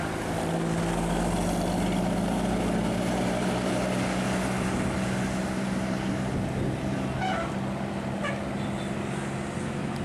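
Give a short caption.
Tour bus diesel engine pulling up a steep mountain road: a steady drone with traffic noise.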